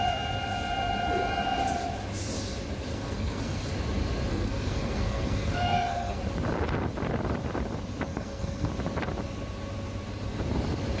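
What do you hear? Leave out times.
Electric locomotive's horn heard from inside the cab.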